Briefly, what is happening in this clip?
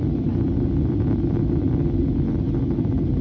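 Steady, deep cabin noise inside a Boeing 737-800 on its descent: its CFM56 turbofan engines and the air rushing past the fuselage, heard from a window seat over the wing.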